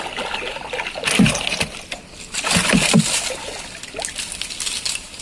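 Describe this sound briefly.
Wooden paddle strokes in the water beside a small wooden canoe: dipping, sloshing and dripping, with scattered sharp knocks and splashes.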